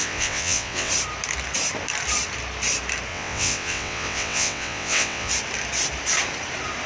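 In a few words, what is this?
spray can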